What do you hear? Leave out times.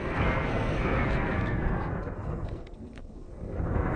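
Wind noise on the airborne camera's microphone.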